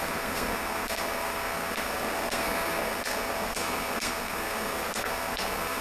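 Room tone: a steady faint hiss with a dozen or so faint clicks at irregular intervals.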